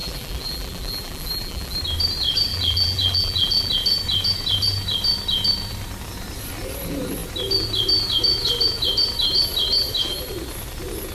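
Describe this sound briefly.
Garden songbird singing.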